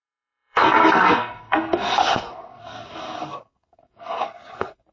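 A cardboard box handled on a tabletop: a sharp knock about a second in, then scraping and rubbing of cardboard against the surface, another knock in the middle, and a short scrape near the end.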